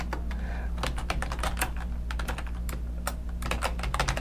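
Typing on a computer keyboard: quick, irregular clusters of key clicks, over a steady low hum.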